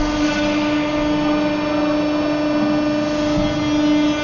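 Hydraulic pump unit of a 640-tonne, 12-metre tandem press brake running, a steady, even-pitched machine hum.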